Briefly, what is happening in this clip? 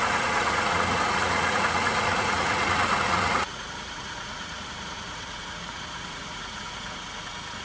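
Motor-driven wood lathe running with a steady hum while a hand-held turning chisel cuts into the spinning wood.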